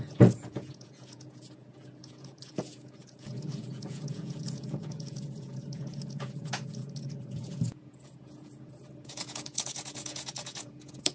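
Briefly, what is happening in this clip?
Kitchen food-prep sounds: raw chicken strips being handled and mixed in a ceramic bowl.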